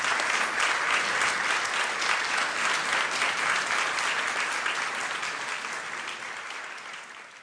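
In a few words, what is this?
applause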